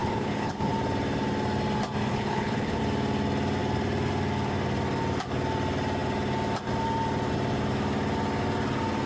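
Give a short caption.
A boat's engine running steadily at an even pitch, with a few scattered knocks of a knife on a wooden cutting board.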